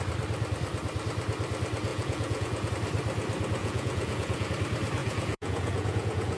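Small single-cylinder motor scooter engine idling close by, with a steady, fast, even putter. The sound drops out for an instant near the end.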